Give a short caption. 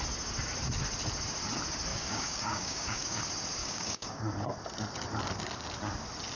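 Steady high chirring of insects.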